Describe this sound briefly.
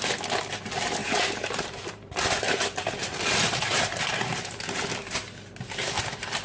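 Baking paper crinkling and rustling in uneven spells as it is peeled off a cold block of butter.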